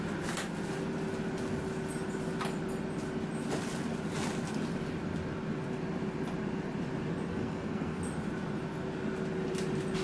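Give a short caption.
Air fryer running, its fan giving a steady whirring hum with one constant tone, with a few faint clicks over it.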